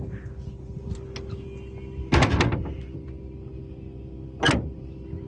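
Motorhome's metal front access panel being handled and latched: a clunk with a brief rattle about two and a half seconds in, and a sharp click of the latch near five seconds, over a steady low hum.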